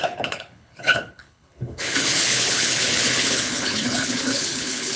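Bathroom sink tap turned on about two seconds in, water then running steadily into the basin.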